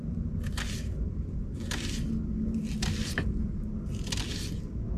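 Knife slicing through a raw onion on a wooden cutting board: about five separate crunching strokes, roughly one a second.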